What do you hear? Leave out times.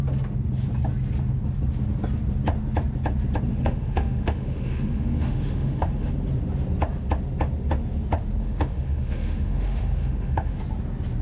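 A meat cleaver chopping cooked meat on a thick round wooden chopping block: sharp knocks in quick, irregular runs, over a steady low rumble.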